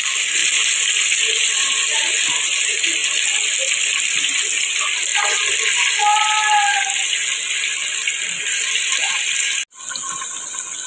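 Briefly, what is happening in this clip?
Marinated chicken sizzling in hot oil in a clay handi, a steady hiss as the pieces go into the fat.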